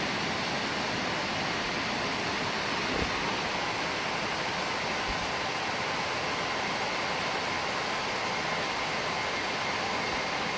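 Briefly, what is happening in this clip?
Steady cabin noise of a Boeing 747-8 in cruise, heard inside the cabin: a dense, even rush of airflow and engines with faint steady hum tones, broken by three brief dropouts.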